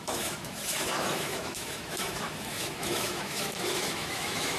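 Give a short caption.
Scattered knocks and clatters from someone handling a barbecue grill, over a steady hiss.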